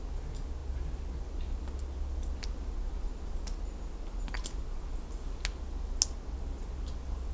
N Hazelrigg, Chatton, Alnwick, UK - st cuthberts cave ...
st cuthbert's cave ... an overhanging outcrop of sandstone rock ... supposedly st cuthbert's body was brought here by the monks of Lindisfarne ... set my mics up to record the soundscape and dripping water ... a group of walkers immediately appeared ... they do a good job of describing the cave and its graffiti ... lavalier mics clipped to bag ...